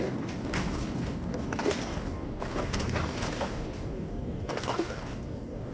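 A hooked fish thrashing at the water's surface, a quick run of sharp splashes that dies away about five seconds in, over a steady low rumble.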